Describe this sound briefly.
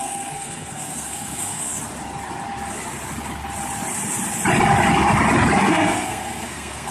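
Steel plate shot blasting machine running: steady mechanical noise with a hiss as a plate travels out on the roller conveyor.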